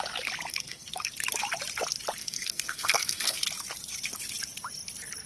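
Water trickling and dribbling, with many small irregular splashes and drips.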